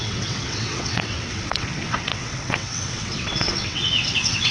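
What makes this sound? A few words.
squirrel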